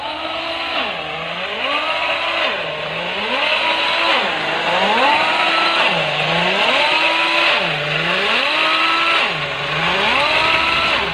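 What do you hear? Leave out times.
Air-powered drive of a converted 50-ton bottle jack running.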